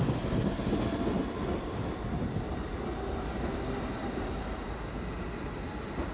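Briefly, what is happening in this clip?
New York City subway train leaving the station.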